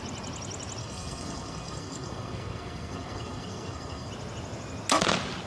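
A 2012 Strother Rush compound bow, stock with no string silencers or limb dampeners, being shot: a sharp snap about five seconds in, followed a split second later by a second smack, the release and then the arrow hitting the target.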